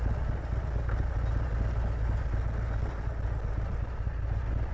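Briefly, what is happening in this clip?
Harley-Davidson touring motorcycle riding on a gravel road, heard through a helmet-mounted mic: a loud, steady low rumble of engine and wind, with road noise from the tyres on the dirt.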